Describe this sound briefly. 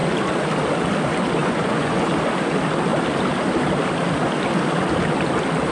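Shallow rocky stream flowing over stones: a steady, even rush of running water.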